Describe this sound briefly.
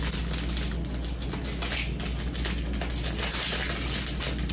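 Water boiling in a steaming stainless steel pot on an electric hot plate, a steady crackling, bubbling hiss over a low hum.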